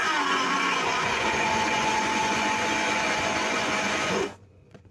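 Small electric blender running at full speed, mixing a thick Greek-yogurt topping. Its whine drops a little in pitch during the first second, then holds steady and cuts off suddenly about four and a half seconds in.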